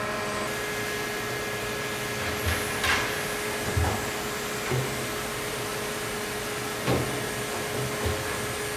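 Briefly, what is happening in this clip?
Leaf spring parabolic tapering line running.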